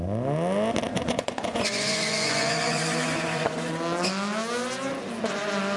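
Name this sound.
car engine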